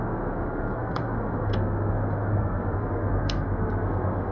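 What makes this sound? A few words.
background noise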